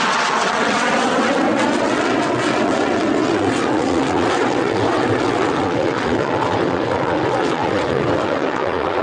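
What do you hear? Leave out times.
CF-18 Hornet fighter jet's twin General Electric F404 engines during a close, fast pass: a loud, sustained jet roar that sweeps as the aircraft goes by, with a crackling edge through most of the pass.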